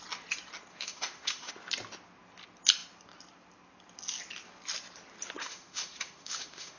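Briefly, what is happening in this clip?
Close-miked crunching and chewing of battered fried squid: a quick run of crisp bites and mouth clicks.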